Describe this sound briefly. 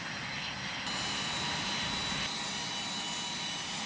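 Business jet turbofan engines at close range, a steady rushing noise with a high whine, in several cut-together clips that change abruptly.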